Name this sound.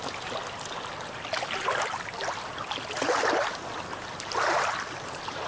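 waves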